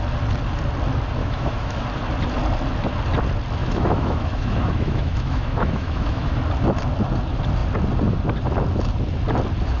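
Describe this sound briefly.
Wind buffeting the microphone of a handlebar-mounted GoPro on a moving vintage road bicycle, a steady low rumble, with frequent short knocks and rattles from the bike over the trail surface.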